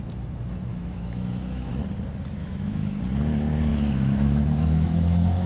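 A motor engine running close by, a low hum that swells louder about three seconds in.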